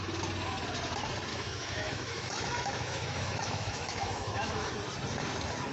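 Badminton rackets hitting a shuttlecock back and forth in a doubles rally: a string of sharp pops at uneven gaps of half a second to a second or so, the loudest a little past one and a half seconds in. A faint steady background noise lies under the hits.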